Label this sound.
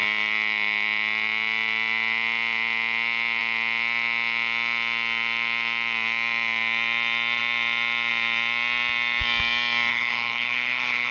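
model airplane engine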